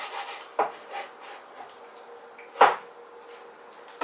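Kitchen handling noise: a brief rubbing scrape, then a few sharp knocks, the loudest near three seconds in, over a faint steady hum.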